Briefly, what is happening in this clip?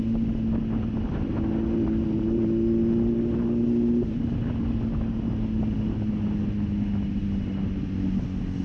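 Motorcycle engine running as the bike rides.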